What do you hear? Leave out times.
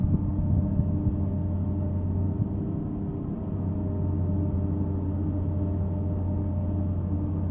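Engine of a mobile boat hoist (travel lift) running steadily while it lifts and carries a cabin cruiser in its slings, a low hum whose note shifts slightly a few times.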